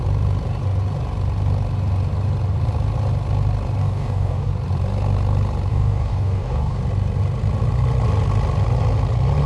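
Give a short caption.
A supercar engine starts with a loud flare and is revved in a string of quick blips, each rising and falling.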